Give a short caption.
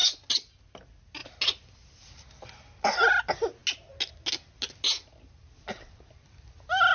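Baby macaque crying: many short high-pitched squeaks.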